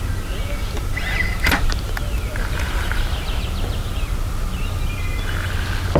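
A baitcasting rod and reel handled through a cast and retrieve. Mostly quiet, with a sharp click a little under two seconds in and two lighter clicks near the end.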